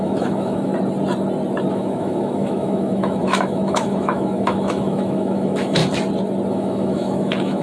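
A steady low hum throughout, with a handful of light clicks and taps between about three and six seconds in.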